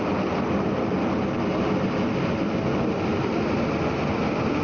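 A vehicle engine running steadily, an even loud noise with no change.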